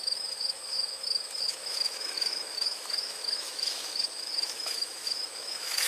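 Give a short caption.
Insects trilling steadily in a high, finely pulsing chorus. Brushing of leaves and footsteps come through as the camera is carried through dense garden plants.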